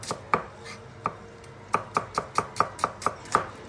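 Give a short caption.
Chef's knife slicing an onion on a wooden chopping board.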